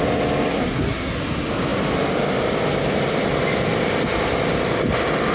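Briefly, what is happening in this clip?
Radio-controlled model wheel loader driving back and forth over sand.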